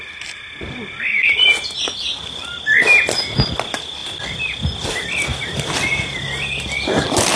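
Woodland ambience: an insect's steady high-pitched buzz, short bird chirps, and brief clicks and rustles in dry leaf litter and undergrowth, with a louder rustle near the end.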